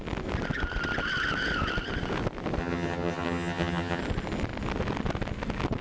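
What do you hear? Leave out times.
Honda S2000's 2.2-litre four-cylinder engine running through a fast autocross run, heard from the open cockpit with a loud rush of wind and road noise.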